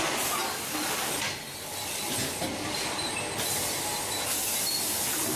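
Bottle shrink-wrapping machine running: steady mechanical noise broken by a few short hisses.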